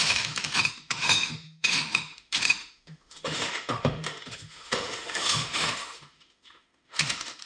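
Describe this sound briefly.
Cooked cockle and clam shells clattering and clinking against each other and a ceramic dish as they are transferred from the pot.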